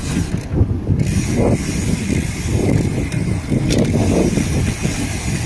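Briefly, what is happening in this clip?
Wind rumbling on the microphone while riding, with light mechanical clicking and rattling.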